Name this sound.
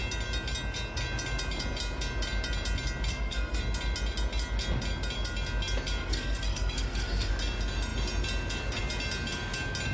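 crossing bell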